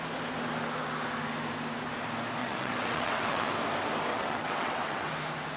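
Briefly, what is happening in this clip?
Street traffic noise with a B-class articulated tram approaching on street tracks.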